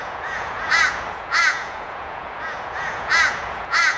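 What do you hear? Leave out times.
A bird calling outdoors.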